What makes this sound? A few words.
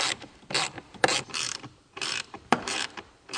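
ratchet wrench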